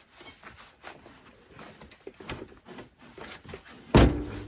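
Fabric and an embroidery hoop being handled while the fabric is fitted into it: soft rustles and light taps, then a sharp knock about four seconds in that rings on briefly.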